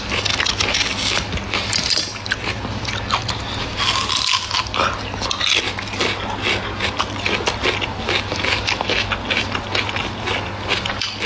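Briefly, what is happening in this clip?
Biting into and chewing crisp, firm peach flesh: many small, irregular crunches.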